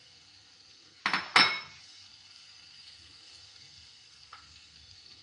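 Two sharp metallic clanks, close together about a second in, as a utensil strikes the frying pan. Under them the chopped onion, tomato and raw mango fry with a faint steady sizzle.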